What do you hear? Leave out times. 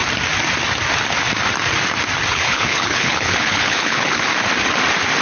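Rain falling steadily on the tent's rainfly, heard from inside the tent as a dense, even patter.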